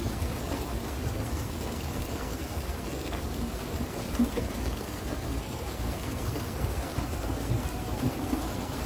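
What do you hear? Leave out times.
Thunder rolling through steady rain.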